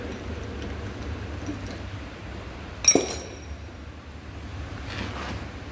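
Four-jaw lathe chuck being loosened with its steel T-handle chuck key: one sharp metallic clink with a short ring about two and a half seconds in, over a low steady hum.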